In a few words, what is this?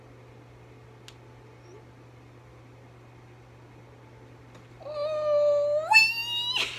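woman squealing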